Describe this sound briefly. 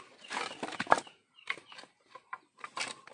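Dry firewood sticks clattering and knocking together as they are gathered into a bundle.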